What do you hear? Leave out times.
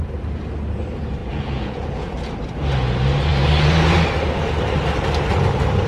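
Engine of an off-road competition car revving hard under load as it drives close by through deep mud, the revs rising and falling as it fights for grip.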